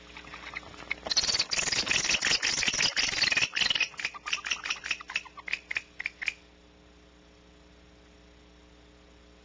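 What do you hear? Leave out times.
Barn owl at the camera.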